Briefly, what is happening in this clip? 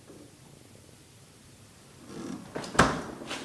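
Side-by-side refrigerator doors being opened and shut: three sharp thumps.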